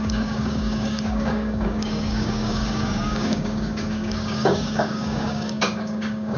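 Small electric motor running with a steady hum, with a few light clicks over it, cutting off suddenly near the end.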